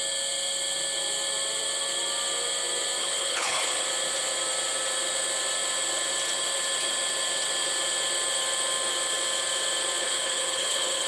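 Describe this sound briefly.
3-tonne welding positioner's electric drive motor and gearbox running as the table tilts.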